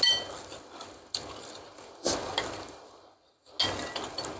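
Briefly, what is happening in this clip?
Close-miked eating of instant noodles with meatballs: chewing in clusters with short pauses.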